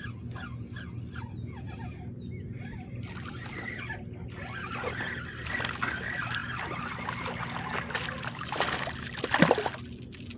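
A small hooked snook thrashing and splashing at the water's surface as it is reeled in to a kayak, the splashing growing from about two and a half seconds in and loudest just before the end as the fish is lifted out of the water.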